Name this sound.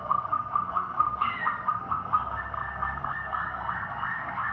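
canary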